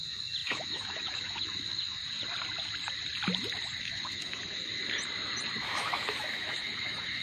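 Wooden dugout boat being pushed along with a long bamboo pole: water swishing around the pole and hull, with a few knocks of the pole against the boat.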